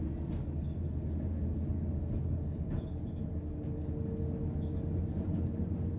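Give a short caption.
Two-axle Gotha T57 tram running along the track, heard from on board: a steady low rumble of wheels on rails and running gear, with a faint motor hum that comes and goes.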